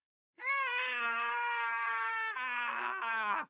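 A single voice giving one long, high-pitched wail, acted as a distraught character's cry of dismay. It is held steady for about two seconds, drops in pitch a little past halfway, and breaks off near the end.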